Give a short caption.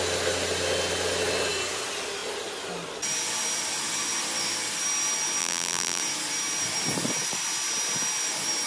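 Machine tool running steadily while a fluted milling cutter cuts spiral flutes into a steel workpiece: a constant motor hum and whine with cutting noise, its character changing abruptly a few times.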